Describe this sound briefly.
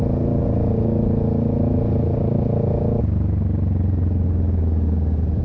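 Motorcycle engine running at a steady cruising speed.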